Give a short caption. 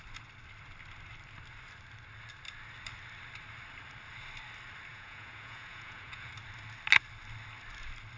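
Enduro mountain bike descending loose rocky singletrack at speed: steady low wind rumble on the handlebar-mounted camera and tyres rolling over gravel, with scattered rattles and clicks from the bike.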